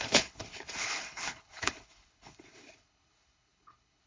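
A VHS cassette being handled and turned over as it comes out of its case: sharp plastic clicks and rustling scrapes over the first two seconds, thinning to a few small taps.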